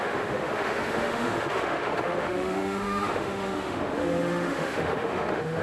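Snowmobile engine running under way, its note rising and falling several times as the throttle changes, over a steady rush of wind and track noise.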